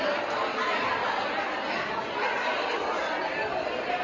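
Crowd chatter: many people talking at once in a steady, overlapping babble in a large hall.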